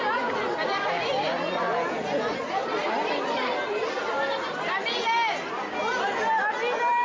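Many overlapping voices chattering at once, mostly high-pitched children's voices, with a few louder calls standing out in the second half.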